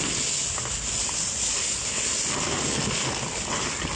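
Plastic bags rustling and crinkling as they are handled and filled, with scattered small clicks and knocks.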